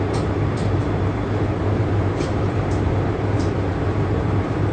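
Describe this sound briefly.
Steady low mechanical hum of outdoor ambience.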